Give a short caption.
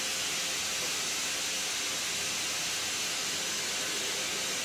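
Large sawmill band saw running and cutting planks: a loud, steady hiss over a constant low hum.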